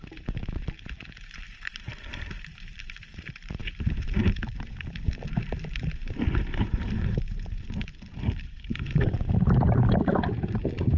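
Underwater sound heard at the diver's camera: scattered small clicks and crackles, then louder sloshing and gurgling water for the last few seconds as the diver rises to the surface.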